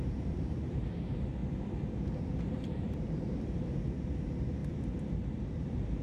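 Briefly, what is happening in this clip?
Steady cabin noise inside an Airbus A319-100 during descent: the rumble of engines and rushing air heard from a window seat over the wing, with a faint steady hum above it.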